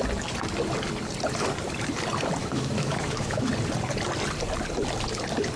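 Boat on open water: a steady low rumble of wind and water against the hull, with scattered small clicks and knocks.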